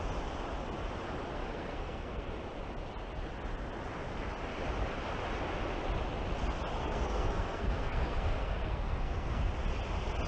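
Sea waves breaking and washing up onto a pebble beach, with a steady wind.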